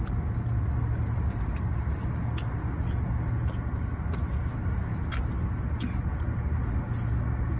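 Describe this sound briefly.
Steady low hum heard inside a parked car's cabin, typical of the engine idling with the climate fan running. Scattered small clicks and rustles of eating from a takeout container are heard over it.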